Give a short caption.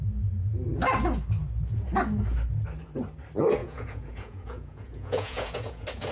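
A Labradoodle and a schnauzer mix play-fighting.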